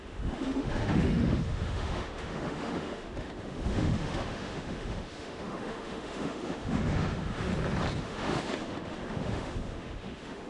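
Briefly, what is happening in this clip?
Wind buffeting the microphone during a downhill ski run, with skis hissing and scraping over snow.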